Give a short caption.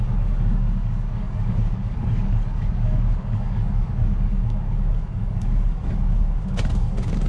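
Steady low rumble of wind buffeting the microphone.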